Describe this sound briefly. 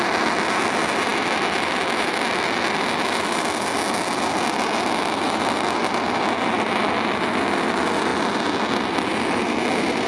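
The twin RB199 turbofans of an RAF Tornado GR4 running at steady power on the runway.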